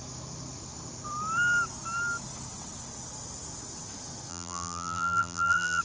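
Infant long-tailed macaque crying: four short, high cries that each rise and then hold, in two pairs, the first pair about a second in and the second near the end.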